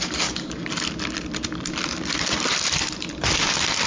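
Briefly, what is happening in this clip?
Cooked parchment paper crinkling and rustling in irregular handfuls as a baked fish-and-vegetable packet is lifted from its pan and handled by hand.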